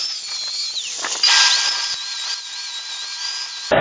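A power tool cutting steel railroad rail: a high-pitched motor whine that wavers in pitch, sags about a second in and climbs back, with a louder burst at about a second and a half.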